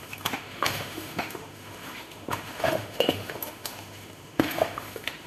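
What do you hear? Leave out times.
Hands kneading and turning raw chicken pieces and pork slabs in a wet marinade in a plastic basin.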